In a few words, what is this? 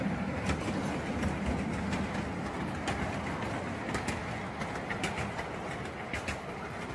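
miniature train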